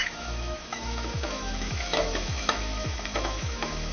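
Chopped onions sizzling in hot oil in a stainless steel pot, the tempering of mustard seeds, curry leaves and dried chillies, with a steel ladle stirring and clinking against the pot several times.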